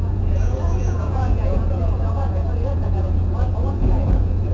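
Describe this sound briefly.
JR West 103 series electric train heard from inside the cab: a steady low motor hum with wheel and rail rumble.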